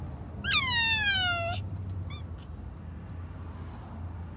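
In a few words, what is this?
cat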